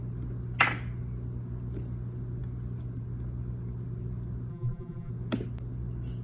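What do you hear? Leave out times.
Small knife blade scraping and cutting faintly through pumpkin rind and flesh over a steady low hum.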